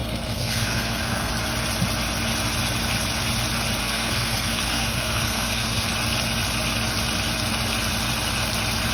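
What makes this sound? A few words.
frying meat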